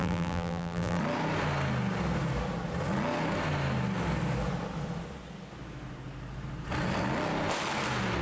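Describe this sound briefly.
Mercedes-AMG G63's twin-turbo V8 through catless downpipes and a valved performance catback.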